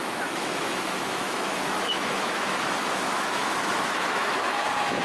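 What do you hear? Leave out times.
Steady road noise from a large group of bicycles riding past, a continuous hiss of tyres and traffic.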